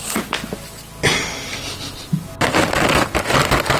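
A plastic cat-treat pouch rustling as a cat noses into it, then a dense run of fast crunches from the cat chewing dry treats, for the last second and a half.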